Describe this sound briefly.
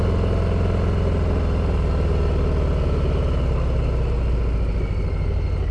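Harley-Davidson V-twin motorcycle engine running loud on the move, its pitch rising and falling as it pulls away and accelerates.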